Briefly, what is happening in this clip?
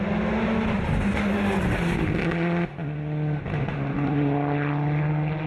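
Turbocharged 2.0-litre 4G63 four-cylinder engine of a 650 hp Mitsubishi Eclipse GSX hill-climb car accelerating hard. Its note climbs and drops back several times as it shifts up through the gears.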